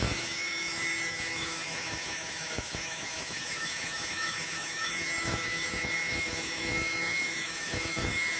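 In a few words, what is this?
electric hum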